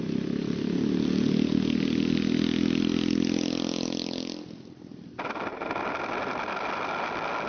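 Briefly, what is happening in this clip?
Small 79cc single-cylinder engine of a homemade motorized scooter, running through its custom-made header pipe while the scooter is ridden.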